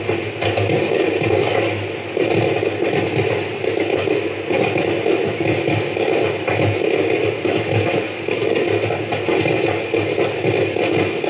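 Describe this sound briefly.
Fireworks display: many aerial shells bursting and crackling together in a rapid, unbroken barrage of bangs.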